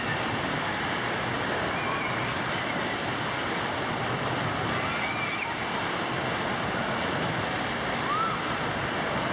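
Waves churning in a wave pool: a loud, steady rush of foaming water, with a few faint children's shouts over it.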